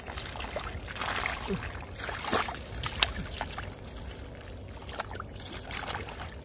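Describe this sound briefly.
Hands digging and scooping through wet mud and shallow water: irregular squelches, sloshes and small splashes.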